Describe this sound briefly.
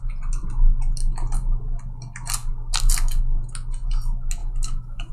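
Irregular light clicks and short crinkly rustles of handling at a desk, over a steady low electrical hum.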